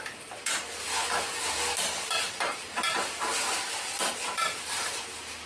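A dozen or so irregular sharp clinks and knocks of a metal utensil against a steel pan on a gas stove, some ringing briefly, over a faint steady hiss.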